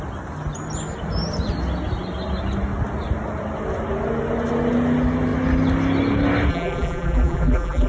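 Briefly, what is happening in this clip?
Small birds chirping in short trills, over a steady low rumble.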